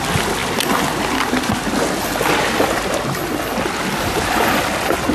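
Steady wash of sea surf against a rocky shore, with a couple of sharp clicks about a half and one and a half seconds in.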